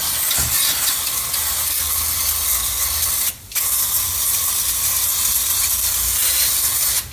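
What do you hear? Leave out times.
Aerosol can of foaming air-conditioner coil cleaner spraying onto the cooling fins in long hissing bursts.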